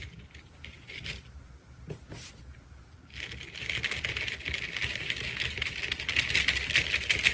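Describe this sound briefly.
Hands handling a small plastic toy and its accessories: scattered light taps, clicks and rustles.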